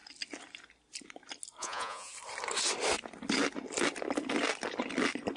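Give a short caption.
Biting and chewing crunchy hard-shell tacos, with many sharp crackling crunches of the fried corn shell.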